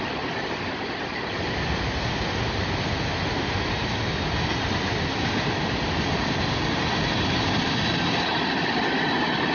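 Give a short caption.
Cars of a CSX mixed freight train rolling past.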